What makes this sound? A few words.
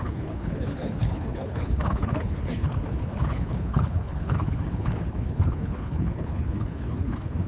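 horse hooves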